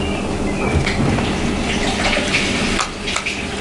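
Fingers working the plastic pull tab of a MacBook Air's battery connector: soft scratching and rubbing handling noise, then a few sharp clicks about three seconds in as the connector is pulled free of its socket to disconnect the battery.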